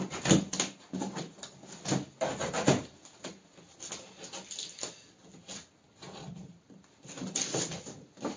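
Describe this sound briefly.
Cardboard shipping box being unpacked: plastic strapping bands pulled off and the taped flaps torn open, a run of irregular rustles, scrapes and knocks.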